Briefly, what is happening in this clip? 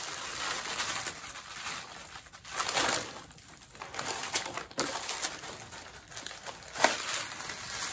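Plastic packaging rustling and crinkling in short spells while a wig is handled and taken out of its wrapping.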